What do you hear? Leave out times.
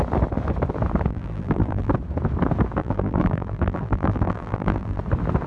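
Heavy wind buffeting the microphone of a Toyota 4Runner driving a gravel road, over a low rumble of tyres on gravel with many small sharp crackles.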